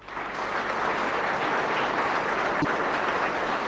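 Audience applauding, swelling up within the first half second and then holding steady, with a single thump about three seconds in.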